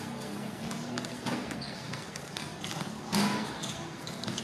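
Basketball bouncing and knocking on an outdoor hard court during play, with players' voices calling out. A voice rises loudest about three and a half seconds in.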